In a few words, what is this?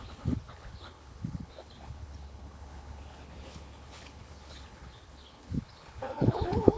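animal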